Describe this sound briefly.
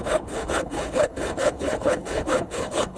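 Stanley handsaw cutting pine picket boards, rapid back-and-forth strokes rasping through the wood as the pointed V ends are cut.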